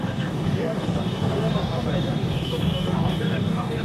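Several men talking, their voices overlapping, over a steady din of street traffic.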